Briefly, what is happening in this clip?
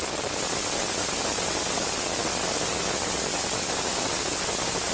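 Steady, even static hiss with no change in level and no distinct mechanical or motor sound.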